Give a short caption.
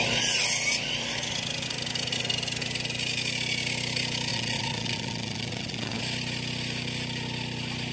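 Small gasoline engine of a Timbery M100 portable band sawmill running steadily.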